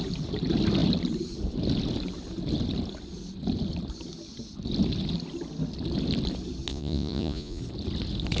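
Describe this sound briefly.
Underwater recording of scuba diving.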